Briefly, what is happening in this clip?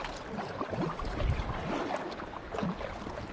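Water lapping against a kayak's hull, with many small irregular splashes and trickles.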